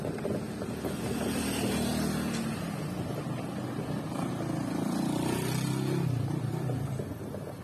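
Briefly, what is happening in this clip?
Vehicle engine and road noise while riding along a concrete road, with wind on the microphone.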